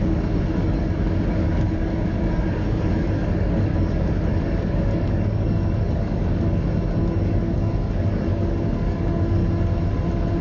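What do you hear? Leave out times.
Diesel locomotive working as a bank engine, its engine running steadily with a deep drone.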